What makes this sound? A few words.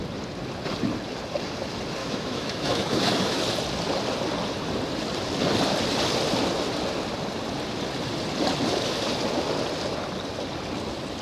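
waves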